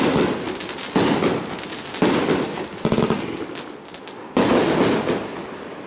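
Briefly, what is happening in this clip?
A 35-shot, 30 mm calibre consumer fireworks cake firing its last shots.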